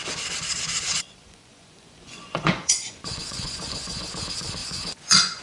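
A thin strip of hardened bandsaw-blade steel being rubbed back and forth on wet sharpening stones to take off its burrs, in two spells with a short silent break. A couple of sharp clicks come midway, and a louder click about four and a half seconds in.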